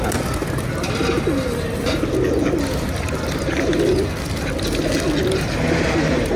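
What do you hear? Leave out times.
Domestic pigeons cooing: many low coos repeating and overlapping.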